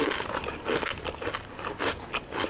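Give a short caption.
Biting and chewing crispy deep-fried street food, with repeated sharp, irregular crunches.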